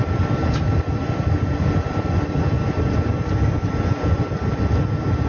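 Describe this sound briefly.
Steady cabin roar of a Boeing 747-400 on approach to land, engine and airflow noise heard from a window seat, with a thin steady whine above it.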